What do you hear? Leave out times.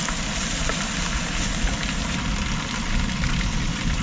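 Food frying in a pan: a steady sizzling hiss with scattered small pops.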